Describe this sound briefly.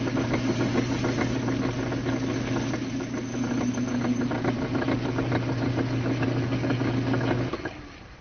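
Metal lathe running and turning a metal part with the tool cutting, stringy chips coming off: a steady mechanical hum, louder in patches.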